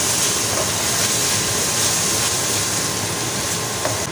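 Chopped onion and garlic sizzling in chili oil in a stainless steel skillet, a steady hiss, with a few light scrapes of the stirring spoon on the pan. The high part of the hiss drops away near the end.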